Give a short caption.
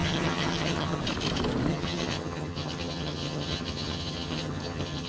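1995 KTM 300 two-stroke dirt bike engine running as the bike rides along a dirt trail, with a steady rattling drone and wind and trail noise on the helmet microphone.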